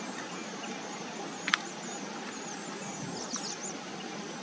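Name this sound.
ambience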